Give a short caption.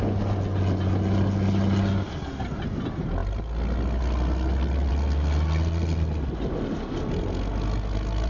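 Caterpillar D8R bulldozer's diesel engine running hard at close range.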